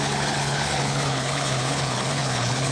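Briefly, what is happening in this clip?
Modified Massey Ferguson 1130 pulling tractor's engine running hard under load as it drags a weight-transfer sled down the track: a loud, steady engine note that holds without a break.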